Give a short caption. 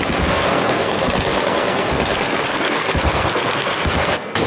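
Several machine guns firing full-auto at once, their long overlapping bursts merging into an unbroken rattle of rapid shots.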